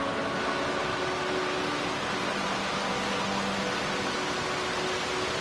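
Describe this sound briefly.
Rushing mountain creek: a steady roar of whitewater tumbling over rocks.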